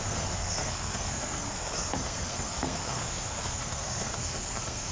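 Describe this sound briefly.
Steady high-pitched drone of insects.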